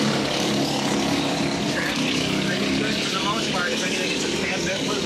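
Several go-kart engines running together at racing speed, a steady drone of overlapping engine tones.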